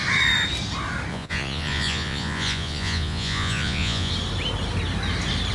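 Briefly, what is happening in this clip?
Crows cawing now and then and other birds chirping, over a steady low rumble of outdoor background noise.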